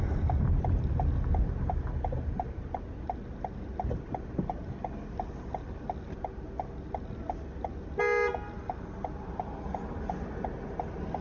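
A car's turn signal ticking steadily, about three ticks a second, over road rumble inside the car. About eight and a half seconds in, a car horn gives one short, loud toot, a warning at a near miss in traffic.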